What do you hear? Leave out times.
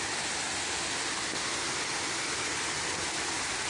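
Steady rushing of a waterfall and its mountain stream, with a few brief knocks over it.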